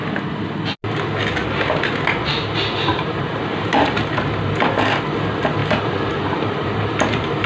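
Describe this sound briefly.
Cashew nuts and raisins frying in oil in a nonstick pan: a low steady sizzle with scattered small pops and clicks.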